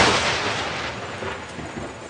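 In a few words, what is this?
fire burst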